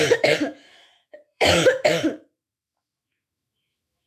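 A woman sick with a viral fever coughing hard into her fist: two coughs, then about a second later a second fit of about three coughs.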